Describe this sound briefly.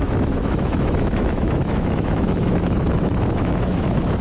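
Steady, loud wind rushing over the microphone on a moving motorcycle, the Aprilia Tuareg 660's parallel-twin engine only faintly heard beneath it as a low drone at times.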